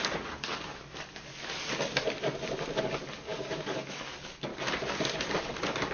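Potting mix poured from its bag into a plastic container, a rustling, pattering pour of loose soil that tails off near the end.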